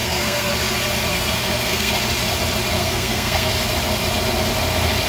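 Tormach AF50 automatic bandsaw running steadily, its blade cutting through aluminum bar stock.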